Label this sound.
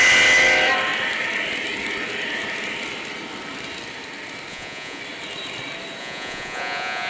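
model train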